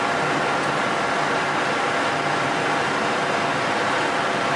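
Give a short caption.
Colchester metal lathe running steadily under a turning cut, its gearing giving a steady whine over the hum of the machine, with a few faint high ticks.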